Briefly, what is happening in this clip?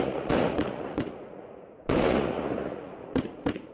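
A 99-shot, 1-inch fireworks cake firing.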